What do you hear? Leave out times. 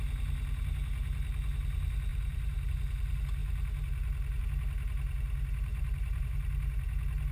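Off-road vehicle engine idling with a steady low rumble.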